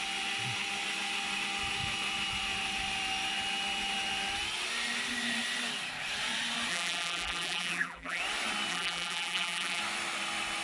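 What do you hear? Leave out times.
Corded electric chainsaw running and cutting through a log, its motor whine sagging in pitch again and again as the chain is loaded in the wood and picking back up between cuts.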